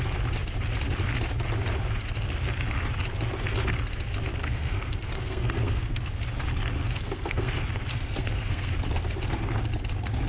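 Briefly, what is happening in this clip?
Wind buffeting the microphone of a GoPro action camera on a moving Kona mountain bike, a steady low rumble, with tyres rolling over the trail and the bike rattling in quick clicks.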